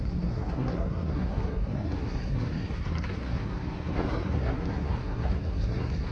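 Wind buffeting the microphone of a camera carried by a skier moving downhill, loud and steady, over the hiss and scrape of skis sliding on packed, groomed snow.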